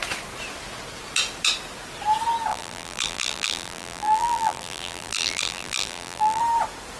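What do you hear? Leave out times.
Grey-headed bushshrike bill-snapping.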